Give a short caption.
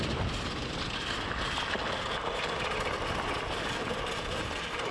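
Electric pit bike with a QS Motor 2000 W mid-drive being ridden: a steady rush of knobby tyres on the dirt trail and wind on the microphone, with a faint motor whine that wavers in pitch.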